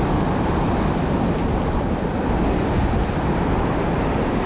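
Steady rush of surf and shallow wash running up the sand, with wind buffeting the microphone.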